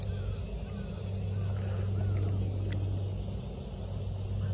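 Steady low hum under an even outdoor background noise, with a few light clicks and faint short chirps.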